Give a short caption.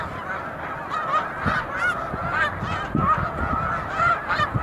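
A huge flock of snow geese calling together: a continuous, dense chorus of many overlapping honks.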